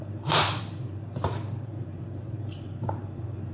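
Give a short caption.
A kitchen knife slicing a raw sweet potato into lengthwise wedges, the blade knocking on a plastic cutting board in irregular chops.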